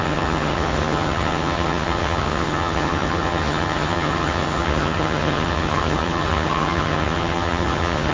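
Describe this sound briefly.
Heavy rotator wrecker's diesel engine running steadily while its boom works a loaded shipping container on its cables.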